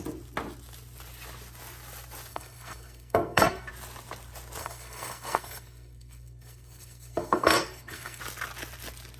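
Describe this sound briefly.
Plastic wrap and packaging rustling as a parcel is cut open and unwrapped.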